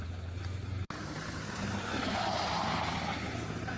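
Outdoor town street ambience at night: a steady low hum, broken by a sudden cut about a second in, with a soft rushing swell of noise in the middle.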